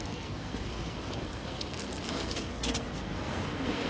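Outdoor street ambience: a steady low rumble of distant traffic, with a couple of brief clicks about two and three seconds in.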